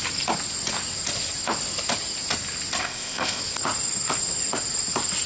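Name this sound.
insects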